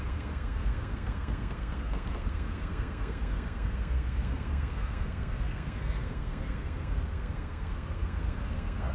Gdańsk, Polska - Kunszt Wodny 1
Dźwięk nagrany podczas Pikniku realizowanego przez Instytut Kultury Miejskiej przy Kunszcie Wodnym